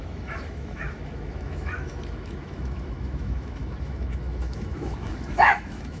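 Dogs in a group: three short faint yips early in the first half, then one loud, sharp bark about five and a half seconds in, over a steady low rumble.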